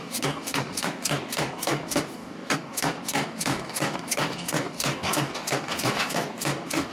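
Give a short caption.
Mallet tapping a grease seal down into a brake rotor hub, seating it over the wheel bearing.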